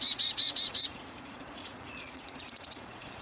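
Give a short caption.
Small songbirds calling.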